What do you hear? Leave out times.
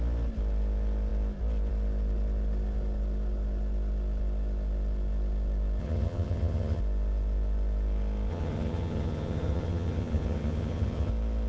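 Kawasaki Ninja 500's carbureted parallel-twin engine running at highway speed, heard mostly as twin-carb intake sound with a subdued exhaust.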